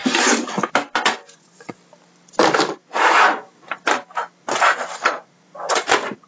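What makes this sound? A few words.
plastic wrap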